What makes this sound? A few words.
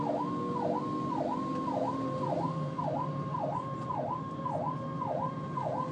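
siren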